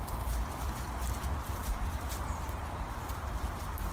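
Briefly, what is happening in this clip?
Scattered small clicks and crackles at an uneven pace, over a low, fluctuating rumble like wind on the microphone.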